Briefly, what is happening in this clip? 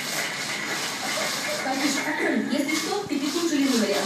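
A West Highland white terrier puppy chewing a raw carrot, with short, sharp crunches scattered through.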